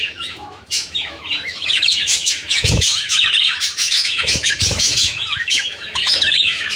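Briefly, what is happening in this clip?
Budgerigars chattering and warbling almost without pause, a dense run of quick high chirps and squeaks with short breaks, with a few dull thumps now and then.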